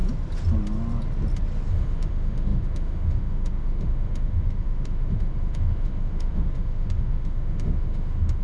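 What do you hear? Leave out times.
Inside a small Honda car driving in heavy rain: a steady low rumble of engine and road noise under the hiss of rain on the car.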